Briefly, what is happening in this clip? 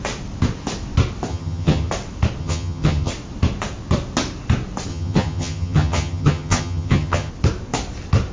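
A football being juggled keepy-uppy.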